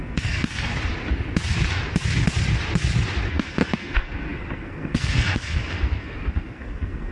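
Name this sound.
fireworks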